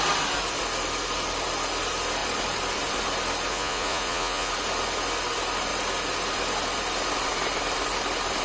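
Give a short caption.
Mini Cooper S R53's supercharged 1.6-litre four-cylinder engine starting after a couple of faint clicks.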